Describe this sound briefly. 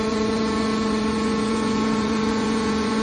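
Hydraulic scrap metal baler's power unit running under load with a steady, even-pitched whining hum while its cylinders fold the lid down over the press chamber.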